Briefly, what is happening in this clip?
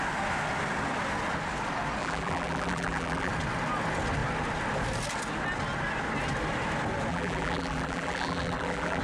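Steady road and wind noise inside the cabin of a moving car.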